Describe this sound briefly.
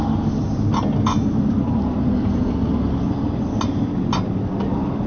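Legend race car's Yamaha motorcycle engine running at a steady pitch.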